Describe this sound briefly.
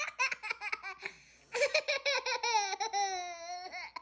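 Toddler laughing hard in rapid bursts.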